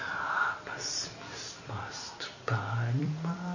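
A man whispering breathily, with sharp hissing consonants, then starting a low hummed note near the end that steps up in pitch.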